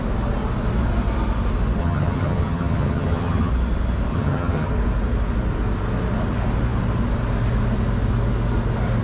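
Steady low mechanical drone with a constant hum, as of an engine or machinery running without let-up.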